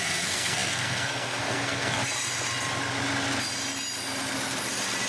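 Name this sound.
freight train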